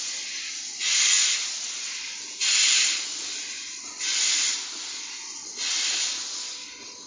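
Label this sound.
steam locomotive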